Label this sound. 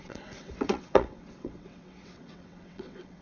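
tablet handling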